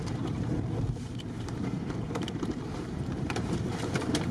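Off-road vehicle driving on a rutted dirt track, heard from inside the cabin: a steady low engine and road rumble, with a few short sharp rattles or knocks around the middle and near the end.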